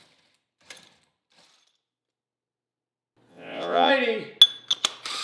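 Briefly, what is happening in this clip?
Intermittent scraping and rubbing as a steel Acme lead screw is worked through a cast-iron vise screw box and wiped with a rag, in short bursts separated by quiet gaps.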